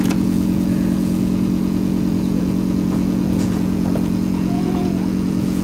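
Steady low mechanical hum of a running motor, even in level throughout, with a few faint clicks.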